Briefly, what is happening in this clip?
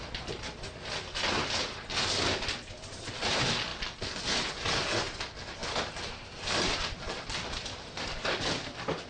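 A run of irregular knocks, clatters and scrapes, coming in quick clusters with short pauses between.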